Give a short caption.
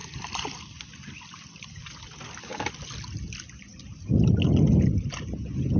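Seawater sloshing and splashing against the side of a small outrigger boat as a fishing net is hauled in.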